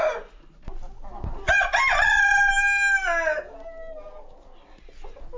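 Domestic roosters crowing. One crow ends just as the sound begins, then a second loud crow starts about two seconds in, climbs, holds and falls away.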